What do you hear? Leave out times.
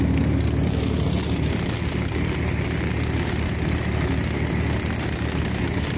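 IMT 533 tractor's three-cylinder diesel engine running steadily under load while driving a flail mulcher that shreds dry corn stalks.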